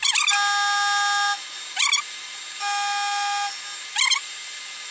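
Engine lathe turning square steel stock with a carbide tool in an interrupted cut, where the four corners strike the tool every revolution. Short, sharp bursts come about three times. Between them a steady, high ringing tone sounds for about a second at a time.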